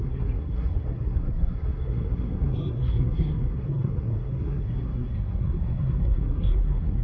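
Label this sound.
car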